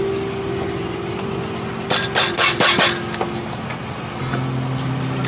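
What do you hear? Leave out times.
Knife blade chopping on a cutting board in short runs of sharp knocks.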